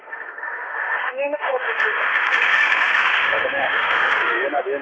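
Loud, steady hiss of static-like noise, about four seconds long, over muffled speech: audio disturbance in a poor-quality, narrowband recording.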